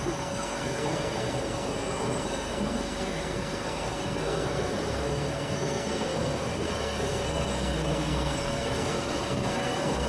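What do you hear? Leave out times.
Hardinge Quest GT27 CNC gang lathe running under power.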